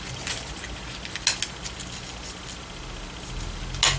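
Cardstock being folded by hand along its score lines: a few light crackling clicks, a sharper click about one and a half seconds in, and the loudest, crisp click near the end.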